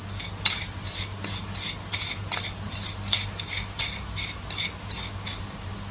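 Fingers rubbing and scraping a dry spice mix around a plate: faint, rhythmic scratching at about three strokes a second that stops near the end.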